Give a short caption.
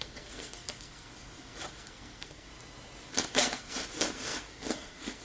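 Packing materials being handled: short rustles and scrapes of cardboard and bubble wrap as a taped cardboard box is lifted out of a carton.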